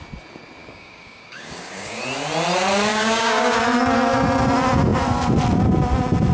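White quadcopter drone's electric motors and propellers idling with a faint whine, then spooling up about a second in: a rising multi-tone whine that levels off as the drone lifts off and climbs. Wind buffets the microphone in the last couple of seconds.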